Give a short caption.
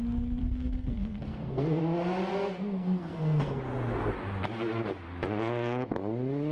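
Rally car engine at full stage pace. Its note drops and climbs repeatedly through gear changes, with short cracks at several of the shifts.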